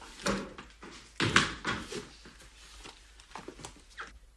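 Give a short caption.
A scuffle: a handful of short rustling and knocking noises of men grabbing and holding someone.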